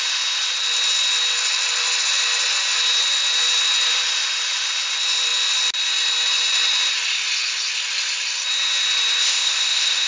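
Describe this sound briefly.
Bench belt sander running and grinding a bevel into a leaf-spring steel knife blade, a steady abrasive rasp with a high whine that comes and goes.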